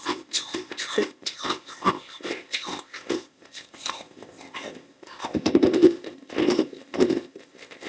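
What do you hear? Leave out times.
Hard clear ice cubes being bitten and chewed in the mouth.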